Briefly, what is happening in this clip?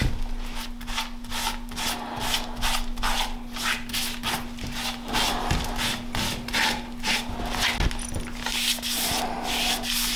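Bristle brush stroking finish onto a wooden bed post: rapid, uneven back-and-forth scratchy strokes, with a steady low hum underneath.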